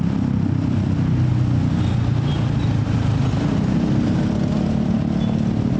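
Many motorcycle and scooter engines running together as a crowd of riders moves off over a level crossing: a steady low rumble.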